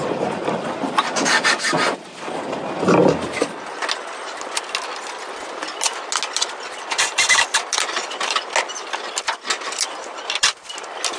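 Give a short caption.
Plywood CNC frame parts being handled and fitted by hand: scattered knocks, taps and clicks of wooden panels and screws, with a few louder knocks among them.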